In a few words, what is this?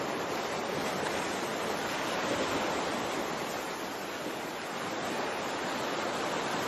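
ocean waves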